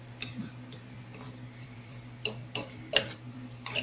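A utensil clicking against a bowl while a thick anchovy-and-egg batter is stirred: a handful of sharp, irregular clicks, most of them in the second half.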